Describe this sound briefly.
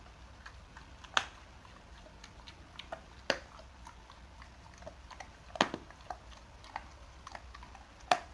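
Dogs chewing and crunching: faint, irregular wet clicks and bites.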